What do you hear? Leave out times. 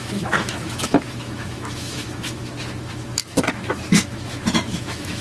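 Hand crimping tool squeezing metal terminals onto wires, with small parts handled: scattered, irregular clicks and light metallic taps over a steady low hum.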